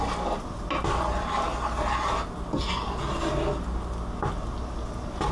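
A spatula scraping and stirring through chicken in pesto sauce in a frying pan, with several sharp clicks and taps of the utensil against the pan spread through.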